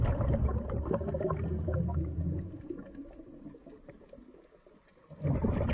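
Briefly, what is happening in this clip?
Scuba diver's exhaled bubbles rushing from the regulator, heard underwater.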